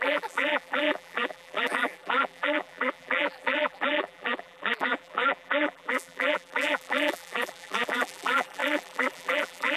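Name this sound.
duck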